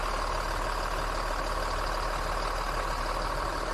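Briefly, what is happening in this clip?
Mercedes-Benz OH 1526 bus's rear-mounted diesel engine idling steadily, heard close up at the open engine bay, with a constant high whine over the engine note.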